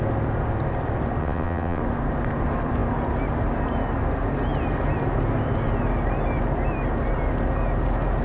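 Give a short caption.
Steady low drone of ship engines running on the harbour water.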